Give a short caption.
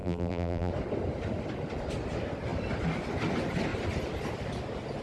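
Freight train passing: a steady rumble of wagons rolling by.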